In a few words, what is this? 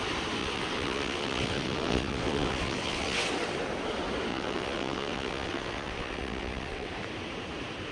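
ocean surf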